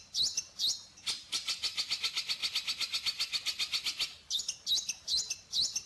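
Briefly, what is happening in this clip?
A master training track of recorded high-pitched bird and insect calls.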